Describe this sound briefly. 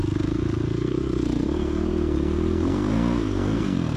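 Dirt bike engine being ridden hard off-road, its pitch rising and falling over and over as the throttle opens and closes, with clattering from the bike over rough ground.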